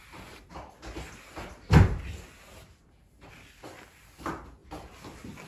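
Soft brushing strokes through long wet hair, several faint scrapes, with one dull thump about one and a half seconds in.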